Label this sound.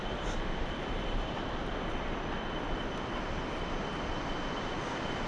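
wind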